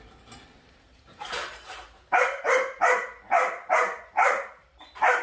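Belgian Malinois puppies about 80 days old barking: after a quiet couple of seconds, a run of about ten sharp barks, two to three a second.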